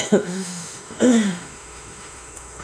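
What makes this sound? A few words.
voice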